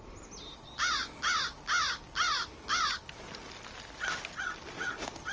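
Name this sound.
squirrel call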